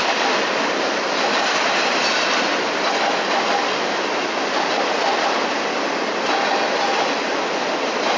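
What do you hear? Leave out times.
Freight cars of a Union Pacific manifest train rolling past, wheels clacking rhythmically over the rail joints.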